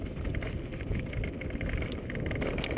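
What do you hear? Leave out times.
Downhill mountain bike on a dirt trail, heard from a camera on the bike or rider: steady wind buffeting on the microphone and tyre rumble, with the bike rattling and a few sharp knocks.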